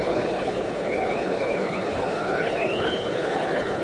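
Steady noise of a large football crowd in a stadium, with scattered individual voices carrying above it.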